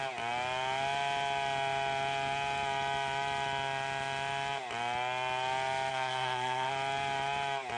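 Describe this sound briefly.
Large two-stroke chainsaw running at full throttle, rip-cutting lengthwise through a hard matoa log.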